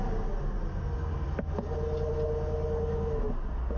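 White 4-150 tractor's Caterpillar 3208 V8 diesel engine running steadily, heating its new chrome exhaust pipe.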